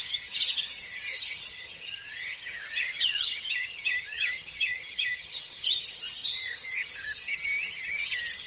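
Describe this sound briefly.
A busy chorus of many birds chirping and calling over one another, with short rapid warbles and whistles overlapping throughout.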